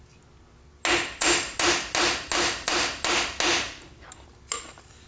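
A hammer striking a metal bushing-driver tool about eight times in quick, even succession, each blow ringing briefly, then one more single strike about a second later. The blows are pressing a new steel-sleeved bronze bushing into the Toyota front differential's bore, where it replaces the worn needle bearing.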